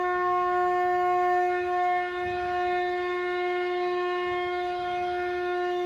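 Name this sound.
conch shell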